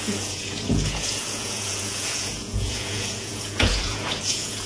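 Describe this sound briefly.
Water spraying from a handheld shower head onto a dog and the bathtub, a steady hiss.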